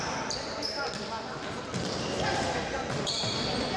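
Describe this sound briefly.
Futsal ball kicked and bouncing on a wooden gym floor, with players shouting and calling to each other, all echoing in a large sports hall.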